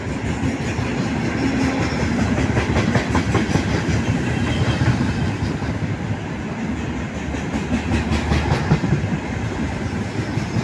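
Loaded freight wagons rolling past, a steady rumble with groups of wheel clicks over the rail joints.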